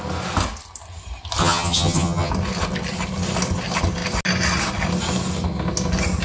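Kitchen tap opened only a little, running a thin stream of water into a stainless steel sink, with the light clicks of a fork stirring batter in a ceramic bowl.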